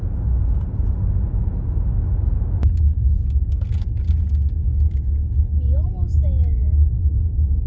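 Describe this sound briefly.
Steady low rumble of a car driving on the road, heard from inside the cabin.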